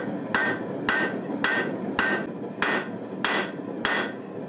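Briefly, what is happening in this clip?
Hand hammer forging red-hot steel on an anvil.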